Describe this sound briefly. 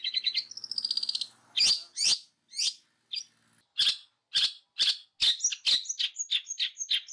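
Small songbird singing.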